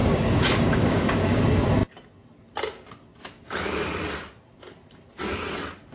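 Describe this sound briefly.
Small electric food chopper run in three short pulses, chopping green papaya chunks.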